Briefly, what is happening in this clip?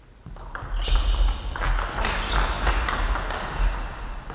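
A table tennis rally.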